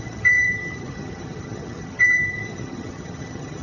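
Electric range's control panel beeping as the timer keys are pressed: two short, high beeps, about half a second in and about two seconds in.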